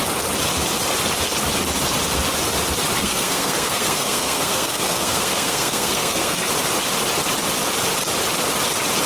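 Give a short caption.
Steady rain falling on leafy foliage: an even hiss of countless drops with occasional sharper single drops.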